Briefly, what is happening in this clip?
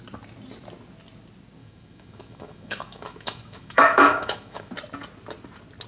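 Close-miked eating by mouth and hand: wet chewing, smacking and bites at mutton on the bone with dal and curry, made of many small clicks.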